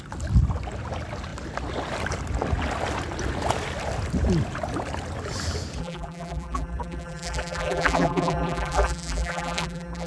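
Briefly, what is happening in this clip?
Wind buffeting the microphone over shallow seawater lapping on a reef flat, with scattered small splashes and knocks.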